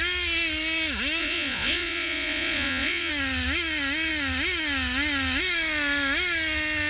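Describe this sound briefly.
Petrol chainsaw cutting through a macrocarpa stem, its engine speed wavering under load.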